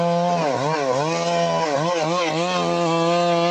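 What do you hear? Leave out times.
Two-stroke chainsaw cutting along the length of a large felled log under load.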